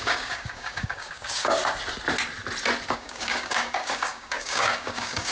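Stiff plastic blister packaging crackling and snapping in irregular bursts as a new toilet flapper is pulled out of its clear plastic tray.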